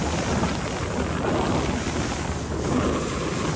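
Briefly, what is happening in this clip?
River cruise boat's engine droning steadily, with wind buffeting the microphone.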